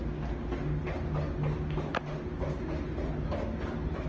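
Golden retriever moving about on a bare concrete floor, its nails ticking lightly about three times a second, with one sharper click about two seconds in.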